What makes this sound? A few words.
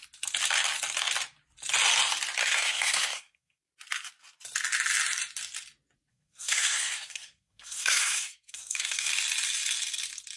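beads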